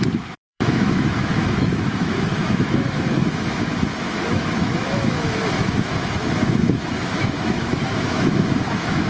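Wind buffeting the microphone over the steady wash of ocean surf breaking on a beach, with the sound cutting out completely for a moment about half a second in.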